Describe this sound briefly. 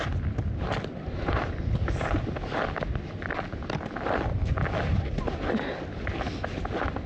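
Footsteps of a person walking along a snowy, slushy path, a steady run of steps.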